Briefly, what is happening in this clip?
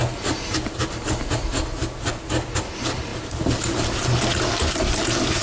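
Wire balloon whisk creaming softened butter into sugar in a glass bowl.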